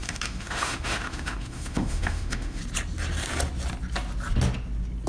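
Hands handling and opening a small cardboard retail box: a string of light clicks, taps and rustles of card and plastic packaging.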